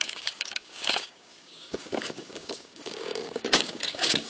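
Cardboard router box being handled and fumbled open: scattered clicks, scrapes and crackles, with one sharper knock about three-quarters of the way through.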